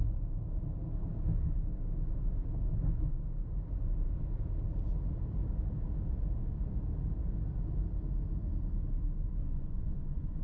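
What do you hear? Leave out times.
Car driving at speed, heard inside the cabin: a steady low rumble of road and engine noise.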